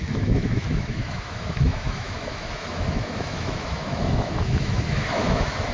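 Sea surf washing and breaking along the shore, with wind buffeting the microphone in irregular gusts.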